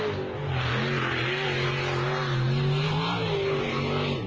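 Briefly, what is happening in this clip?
Unlimited racing hydroplane running at speed: a steady engine note that dips and climbs in pitch several times, over a loud rushing hiss.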